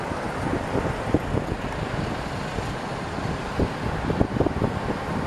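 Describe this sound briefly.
A steady rumble of distant city traffic, with wind on the microphone.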